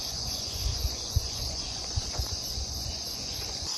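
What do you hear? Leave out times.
Crickets chirring steadily in a continuous high trill.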